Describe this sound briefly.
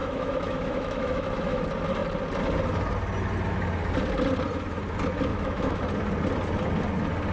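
IMT tractor's diesel engine running steadily as the tractor drives, heard from inside the cab.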